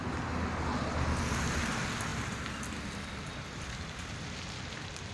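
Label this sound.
traffic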